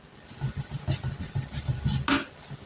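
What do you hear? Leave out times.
Kitchen knife shaving the skin off a breadfruit: faint, irregular scraping and cutting with occasional light knocks on the cutting board, broken by short quiet pauses.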